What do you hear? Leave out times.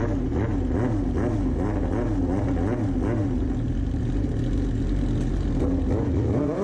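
Sport motorcycle engines idling and revving: the Suzuki GSX-R1000 inline-four the camera rides on runs steadily while nearby drag bikes rev.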